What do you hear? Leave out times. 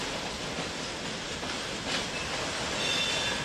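Gondola wagons of a long freight train rolling past, wheels clattering over rail joints and points.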